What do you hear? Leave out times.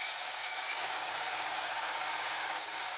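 Sawmill band saw running and cutting lengthwise through a log into planks: a loud, steady noise of the blade and wood with no break.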